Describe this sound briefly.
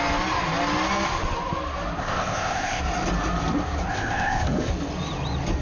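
Toyota 1GZ-FE-based 5-litre naturally aspirated V12 of a Nissan S14 drift car, heard from inside the cabin, revving hard up and down through a drift run with tyre squeal.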